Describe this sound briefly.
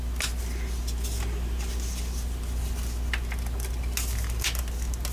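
A few light plastic clicks and taps as a spray booth's LED light bar is handled and fitted.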